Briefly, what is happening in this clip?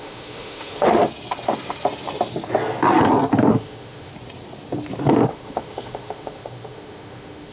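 Scattered light clicks and a few louder knocks of a plastic chainsaw housing being handled as its top cover and foam air filter are taken off.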